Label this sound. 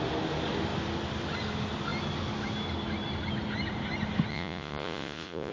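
footsteps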